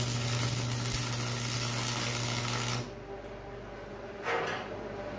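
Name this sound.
arc welder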